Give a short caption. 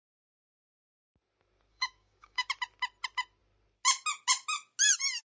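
Rubber squeaky dog toy being squeezed over and over.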